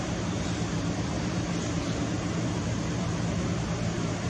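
Steady background noise with a constant low machine hum, like a ventilation fan or air-conditioning unit running.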